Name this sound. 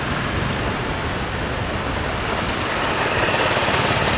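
motorcycle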